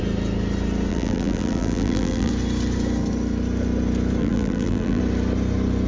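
Kawasaki KFX 700 V-Force quad's V-twin engine running at steady, even revs.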